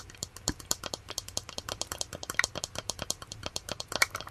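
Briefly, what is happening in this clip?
Long fingernails tapping on a small plastic R2-D2 figure held right against a microphone: a quick, uneven run of light clicks.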